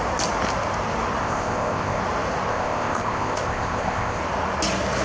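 Steady outdoor background noise, like distant road traffic, with a few brief faint clicks.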